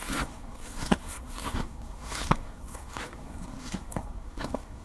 Soundscapes > Nature
Stamping Through Creek and River Stones , Fern Canyon Redwoods
Stomping and sloshing through a creek bed and river rocks recorded in the redwoods of california, Fern Canyon CA recorded on a Tascam D-05 field recorder